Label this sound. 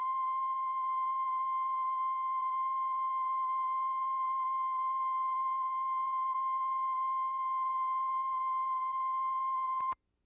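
test tone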